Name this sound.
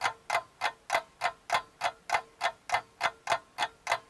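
clock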